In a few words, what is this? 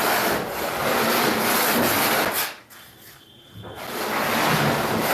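hand float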